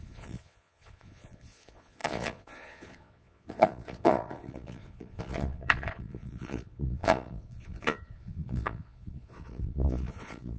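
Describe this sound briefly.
Split firewood logs being unloaded from a hand cart and stacked onto a metal table's shelf.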